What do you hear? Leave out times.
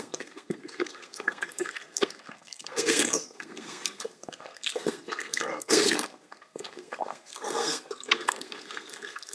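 Close-miked eating.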